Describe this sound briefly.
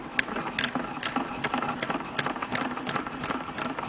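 Clicks, knocks and rattles of an antique gramophone's wooden case and metal parts being handled, coming thick and irregular.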